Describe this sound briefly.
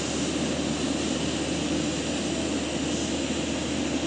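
Narrow-body jet airliner running at idle: a steady engine drone with a high whine.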